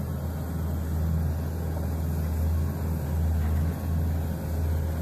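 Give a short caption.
Bobcat skid steer's diesel engine running steadily as it moves hay bales.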